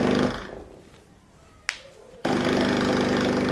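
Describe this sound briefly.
Saachi espresso machine's pump buzzing steadily as it pushes descaling solution through the brew head on the double-shot setting, to flush the tank.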